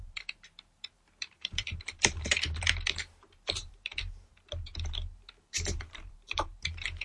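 Typing on a computer keyboard: fairly quiet runs of key clicks broken by short pauses.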